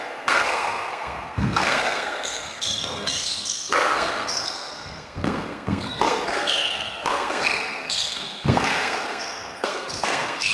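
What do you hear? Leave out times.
Squash rally.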